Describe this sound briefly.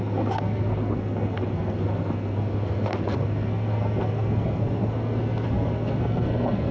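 A vehicle driving slowly over a rough dirt track: a steady engine hum under the rumble of tyres on dirt and gravel.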